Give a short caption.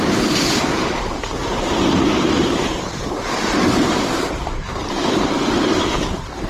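Wind rushing over a chest-mounted GoPro's microphone, together with the hiss of an alpine snowboard's edges carving groomed snow.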